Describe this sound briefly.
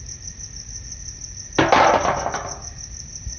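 Crickets chirping steadily in a high, pulsing trill.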